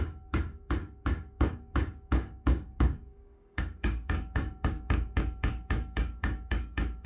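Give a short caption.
Hammer blows on a torch-heated steel rod clamped in a bench vise, bending it.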